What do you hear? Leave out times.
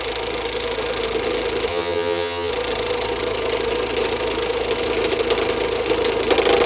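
Wood lathe running with a steady hum while the motorised cutting head of a Sorby RS-3000 ornamental turning device is advanced into the spinning dry wood, cutting a decorative pattern.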